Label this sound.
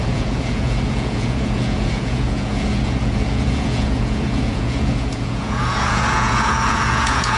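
heat gun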